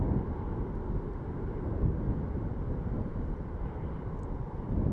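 Boeing 747-400's four jet engines at high thrust on the takeoff roll, heard from behind as a loud, deep, steady rumble.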